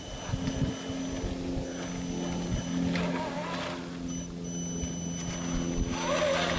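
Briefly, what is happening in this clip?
Radio-controlled 8x8 trial truck crawling over gravel: a steady low motor hum.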